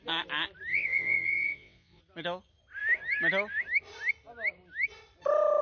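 Close-up whistling and voice-like calls from a pet common myna and the man it sits on: two harsh calls, then a held whistle. A run of short rising whistle notes follows, about three a second. The loudest sound is a long steady hooting tone near the end.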